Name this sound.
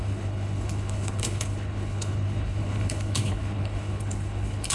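glass removal tool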